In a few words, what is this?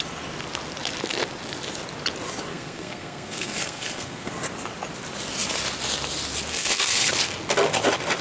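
paper wrapper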